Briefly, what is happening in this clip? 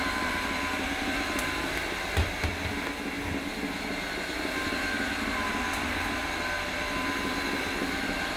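AirCraft PowerGlide cordless hard floor cleaner running, its twin rotating scrubbing pads spinning on an Amtico floor with a steady motor whir and swish.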